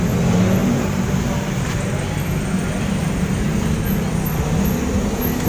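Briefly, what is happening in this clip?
Steady low mechanical running noise of workshop machinery, an even rumble that does not change through the clip.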